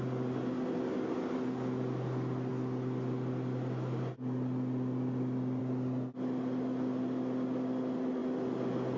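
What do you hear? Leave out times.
Cabin drone of a King Air B200's twin PT6 turboprop engines and propellers in flight on approach.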